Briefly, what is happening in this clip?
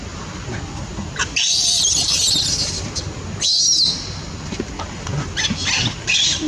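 Baby macaque crying in a run of shrill, high-pitched screams.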